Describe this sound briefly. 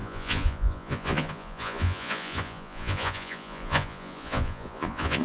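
Footsteps in snow: an irregular run of short crunches with soft low thumps.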